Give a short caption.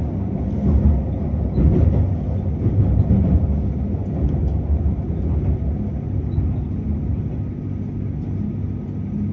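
Electric express train running, heard inside the passenger car: a continuous low rumble of wheels on rail with irregular knocks.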